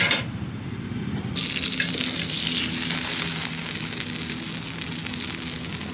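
Sausages sizzling in a small pan over a campfire, starting about one and a half seconds in, with the fire crackling under them.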